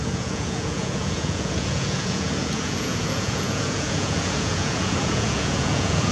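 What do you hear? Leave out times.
Steady road traffic noise, an even unbroken rush with a faint steady hum under it.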